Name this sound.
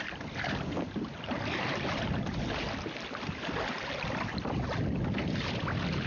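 kayak water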